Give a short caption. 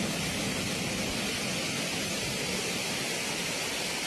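Typhoon storm noise: heavy rain and wind making a loud, steady hiss that does not let up.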